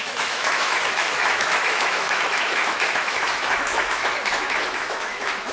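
Church congregation applauding: many people clapping at once, starting suddenly and thinning out near the end.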